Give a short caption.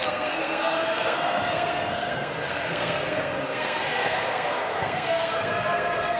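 Futsal match sounds echoing in a sports hall.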